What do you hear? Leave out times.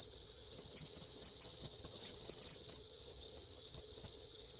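Ultrasonic lace cutting machine running.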